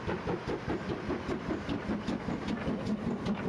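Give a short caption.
Steam tank locomotive pulling a train of coaches away.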